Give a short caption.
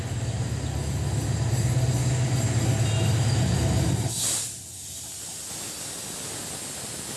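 EMD GT42ACL diesel-electric locomotive approaching and passing with a container train, its low engine drone growing steadily louder.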